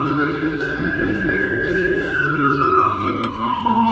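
Emergency vehicle siren wailing: its pitch rises quickly at the start, holds for about two seconds, then falls slowly, starting to climb again just after.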